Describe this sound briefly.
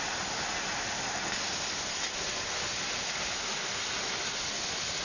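Plasma cutter cutting out a car's shock tower.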